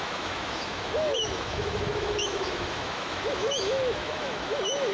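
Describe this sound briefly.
Fischer's lovebirds giving short, shrill chirps singly here and there.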